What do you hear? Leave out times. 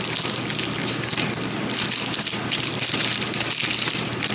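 Thin plastic wrapper crinkling and tearing as it is peeled off a new fountain pen by hand.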